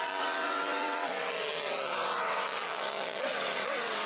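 Britten V-twin racing motorcycle engine running hard at high revs. The pitch holds, drops suddenly about a second in, and keeps sinking, with three brief upward blips near the end.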